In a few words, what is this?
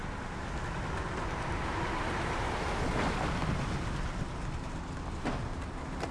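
longboard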